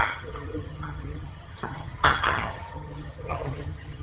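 A steel spoon tapping and scraping spice paste off a bowl into an aluminium kadai, then a spatula stirring the diced vegetables in the pan, giving about half a dozen sharp clinks and knocks.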